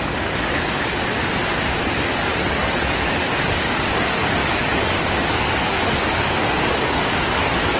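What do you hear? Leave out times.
Fukiware Falls, a wide, low waterfall.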